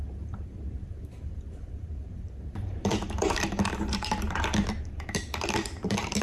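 Glass straw stirring a drink in a stemmed glass, clinking rapidly against the glass in quick runs of clicks that start about two and a half seconds in, with a few short pauses.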